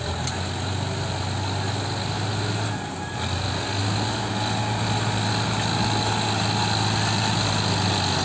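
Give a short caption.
Diesel tractor engine labouring as it hauls a loaded trolley through deep mud.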